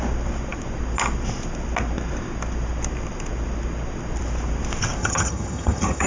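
Scattered light ticks and clicks from soldering leads on a small circuit board with an iron tip and solder wire, over a low steady hum. One sharp click comes about half a second in, and a louder clatter of handling comes at the very end as the board is picked up.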